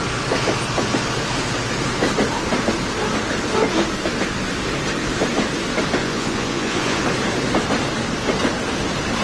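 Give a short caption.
Southern Pacific freight train rolling past close by: the steady rolling and rattling noise of boxcars, hoppers and trailer-on-flatcar cars, with wheels clicking over rail joints.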